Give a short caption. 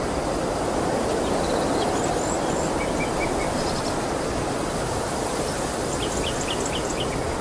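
Steady rushing wind over an open field, with small birds chirping in brief quick runs of high notes scattered throughout.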